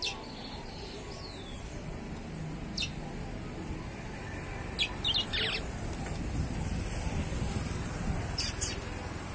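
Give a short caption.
Young chestnut-bellied seed finch (curió) singing.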